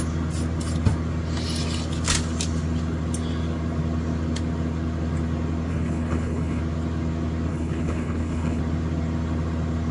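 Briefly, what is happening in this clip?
Steady low hum.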